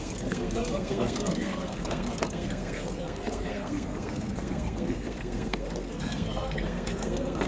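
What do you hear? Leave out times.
Indistinct background voices of several people talking at once, steady throughout, with scattered small clicks and knocks.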